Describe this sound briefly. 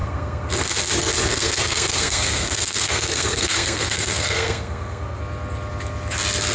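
Stick (arc) welding with a flux-coated electrode.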